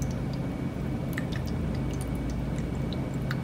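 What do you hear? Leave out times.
Ashland small tabletop fountain running: water trickling and dripping down its tiers in irregular small drops, over the steady low hum of its pump.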